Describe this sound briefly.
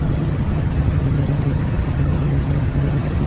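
Steady low machinery rumble and hum of an industrial worksite.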